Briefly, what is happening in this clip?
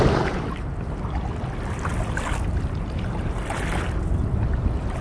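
Wind buffeting the microphone and water washing against a kayak's hull while it is under way on the ocean, with gusty surges.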